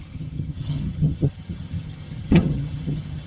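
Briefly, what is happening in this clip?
A heavy maple log being rolled and pushed up a wooden plank ramp into a pickup truck bed.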